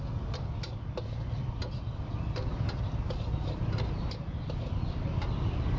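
Metal spatula clanking and scraping against a steel wok as noodles are stir-fried, sharp irregular clinks about twice a second over a steady low rumble from the wok burner.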